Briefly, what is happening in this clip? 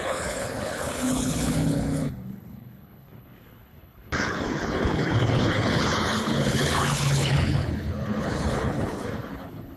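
Dirt drag racing vehicles' engines running at full throttle.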